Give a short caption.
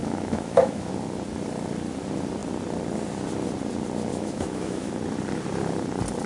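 Kitten purring loudly and steadily while being stroked.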